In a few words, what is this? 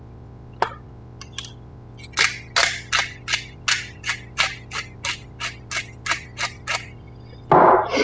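spice grinder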